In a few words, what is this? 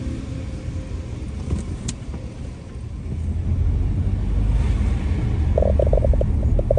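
car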